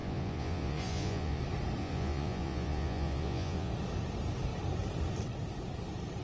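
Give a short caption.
Gas brazing torch flame burning with a steady rush while diamond segments are silver-brazed onto a steel saw-blade core.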